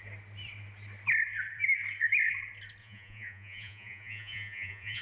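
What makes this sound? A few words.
bird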